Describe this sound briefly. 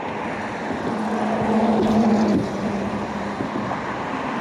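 Street traffic: steady road noise with vehicles driving past.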